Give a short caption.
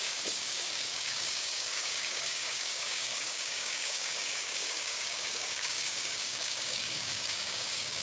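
Thin waterfall: many slender streams of water falling from a rock ledge and splashing into a shallow pool, a steady, even hiss full of small splashes.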